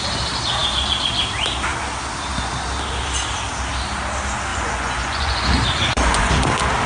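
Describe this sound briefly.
Kittens clambering on a person.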